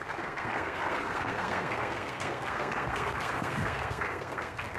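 Audience applauding: many people clapping at once, the sound fading near the end.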